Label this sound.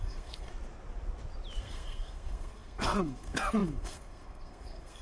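throat clearing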